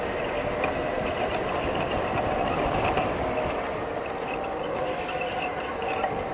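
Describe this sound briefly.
Onboard sound of an electric go-kart at racing speed: a motor whine that rises and falls in pitch as the kart speeds up and slows through the corners, over a steady rumbling noise.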